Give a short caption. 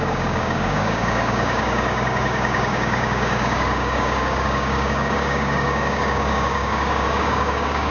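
Diesel engine of a loaded logging truck pulling a tree-length load on a pole trailer, driving slowly past.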